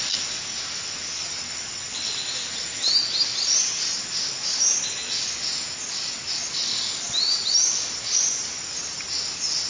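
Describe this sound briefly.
Forest ambience.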